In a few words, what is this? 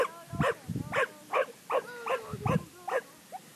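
dog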